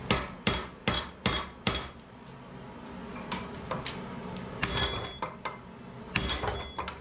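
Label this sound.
forging hammer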